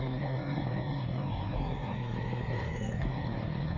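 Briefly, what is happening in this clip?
Suzuki GSX-S1000's inline-four engine running steadily at low revs as the motorcycle moves slowly.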